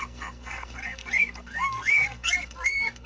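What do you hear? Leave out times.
Newborn puppies squealing.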